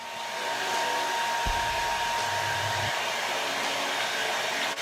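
Handheld hair dryer blowing steadily, building up over the first second and then holding even, with a faint thin whine in the first few seconds.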